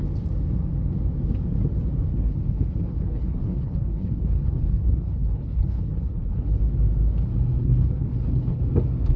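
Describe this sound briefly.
Car driving along a city street, heard from inside the cabin: a steady low rumble of engine and road noise.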